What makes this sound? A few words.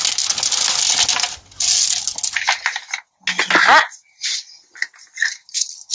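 gravel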